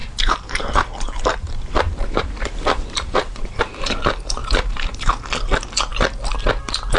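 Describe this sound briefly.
A person chewing and crunching spoon worms (sea intestine) in sauce.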